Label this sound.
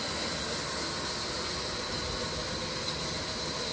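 sawmill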